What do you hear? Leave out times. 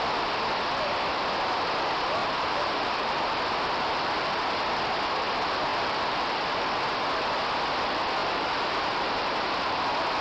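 Steady, loud rush of pumped water from an artificial standing-wave surf machine, an unbroken roar of water and pumps with no let-up.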